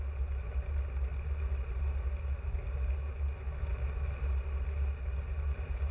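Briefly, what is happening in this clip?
Wind buffeting the microphone of a camera carried on a moving bicycle: a loud, steady, fluttering rumble, with an even road and tyre hiss underneath and a few faint clicks.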